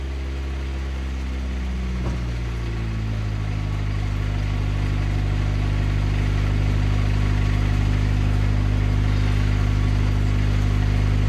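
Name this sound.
car engine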